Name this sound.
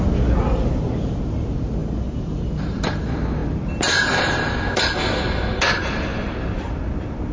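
metal clank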